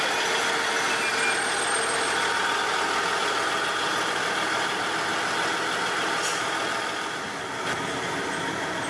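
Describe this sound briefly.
KiHa 110-series diesel railcar rolling slowly into a station, its diesel engine running and wheels rumbling over the rails.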